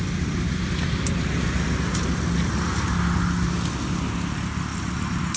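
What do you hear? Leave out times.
A few sharp snips of scissors cutting marigold stems over a steady, low, engine-like drone.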